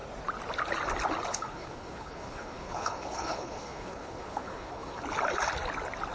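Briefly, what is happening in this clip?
Sea water sloshing and splashing close by while a gill net is hauled.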